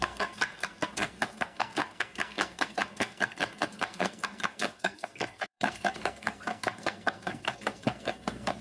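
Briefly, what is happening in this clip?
Metal spoon beating raw egg in a plastic bowl.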